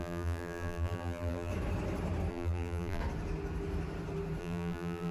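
Steady low mechanical hum and rumble, with a single sharp click near the end.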